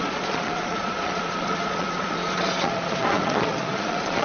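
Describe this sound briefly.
DaDee Scorpion automated side-loader garbage truck working.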